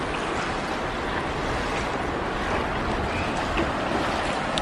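Steady rushing of river water below a dam, mixed with wind noise on the microphone, with one sharp click near the end.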